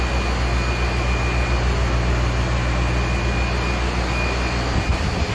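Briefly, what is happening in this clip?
A steady low mechanical hum with an even hiss and a faint high whine, like running room equipment.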